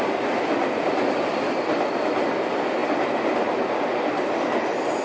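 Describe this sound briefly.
Trains running past on a multi-track line: a JR commuter train.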